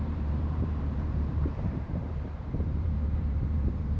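Steady low drone of a diesel engine running at idle, with wind rumbling on the microphone and a few faint knocks.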